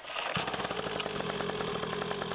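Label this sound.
dirt bike engine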